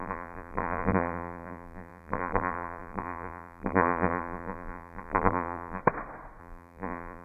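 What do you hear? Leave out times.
Campfire burning in a metal mesh fire basket, crackling and popping with many sharp snaps at irregular intervals, some in quick clusters.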